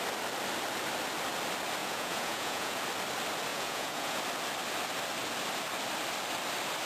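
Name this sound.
river rapids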